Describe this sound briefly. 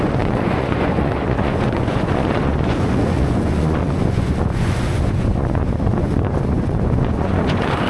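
Gale-force wind buffeting the microphone: a loud, continuous low rumble that rises and falls with the gusts.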